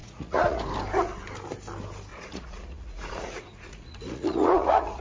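Dogs fighting, with rough bursts of dog noise about half a second in and again near the end, over a steady low hum.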